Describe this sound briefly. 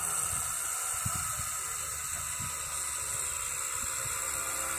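Orb Egis Beyblade Burst top spinning on a plastic stadium floor: a steady whirring hiss with a few faint light ticks.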